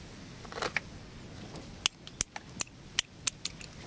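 A brief rustle of bonsai branches and leaves about half a second in, then about ten sharp clicks over two and a half seconds from small pruning shears snipping.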